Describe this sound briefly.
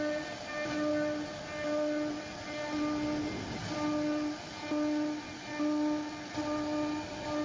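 Spindle of a CNC wood-carving router whining at a steady high speed over the hiss of the bit cutting wood.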